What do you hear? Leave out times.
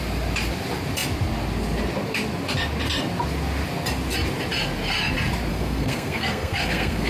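Metal spatulas scraping and clinking irregularly against a steel teppan griddle, over the steady sizzle of noodles and okonomiyaki frying on the hot plate.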